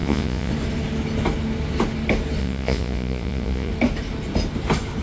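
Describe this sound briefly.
Passenger coaches of a diesel-hauled long-distance train rolling past, wheels clicking over rail joints over a steady rumble.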